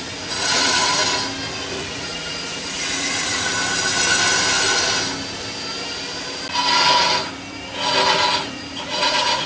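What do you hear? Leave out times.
A large wooden blank spinning on a wood lathe while a cloth-wrapped sanding pad is pressed against it by hand: a rough rubbing, rasping sound over a steady hum.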